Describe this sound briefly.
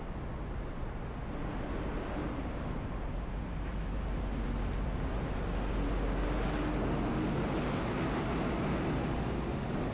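City traffic on a busy avenue: motor vehicles passing.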